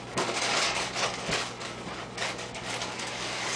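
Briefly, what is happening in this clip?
Kitchen handling sounds: a few knocks from cabinet doors and dishes.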